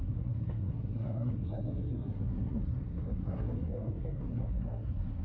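Steady low riding rumble of a Suzuki Intruder cruiser motorcycle under way, its engine and wind noise mixed together on the camera, with a voice talking over it.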